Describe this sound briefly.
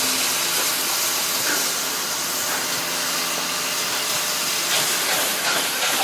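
Victorian Railways steam locomotive working a passenger train, a steady hiss of steam and exhaust that slowly builds.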